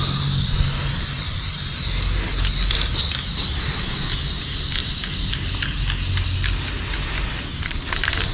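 Aerosol spray paint can hissing as paint is sprayed onto a concrete wall. The hiss is steady at first, then comes in many short bursts from about two and a half seconds in, with the sharpest bursts near the end.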